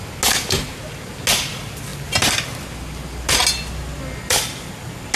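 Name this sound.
knocking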